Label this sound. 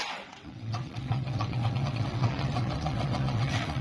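diesel engine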